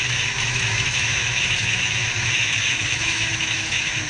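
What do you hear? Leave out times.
Yamaha Viper XTX snowmobile engine running at trail speed under a strong rushing hiss.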